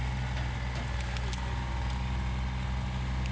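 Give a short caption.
Kubota BX-series compact tractor's small three-cylinder diesel engine running steadily while the tractor drives and carries a stump in its front loader.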